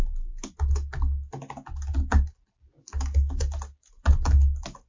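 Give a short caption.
Typing on a computer keyboard: irregular runs of keystrokes broken by short pauses.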